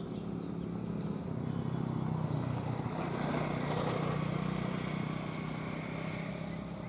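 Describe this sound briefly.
Diesel engine of a red MSRTC state-transport bus running as the bus drives past.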